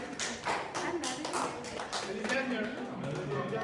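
A small group clapping, irregular hand claps for about two seconds that then die away, with voices talking.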